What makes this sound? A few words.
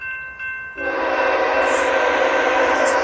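train horn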